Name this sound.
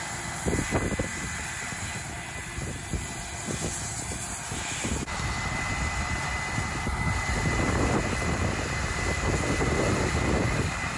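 combine harvester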